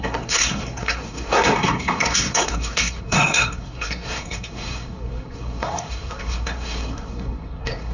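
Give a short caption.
Hand tools and metal parts of a tilt steering column clinking and clicking as it is taken apart by hand.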